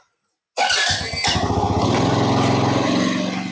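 Motorbike engine starting: a brief starter sound, then the engine catches about half a second in and runs loud and steady, easing off near the end.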